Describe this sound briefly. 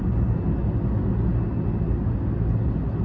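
Running noise of a JR West 223 series 2000-subseries electric train heard inside motor car MoHa 223-2145, which has Hitachi IGBT VVVF traction: a steady, heavy rumble of wheels on rail with a faint steady high whine over it, the train running at an even speed.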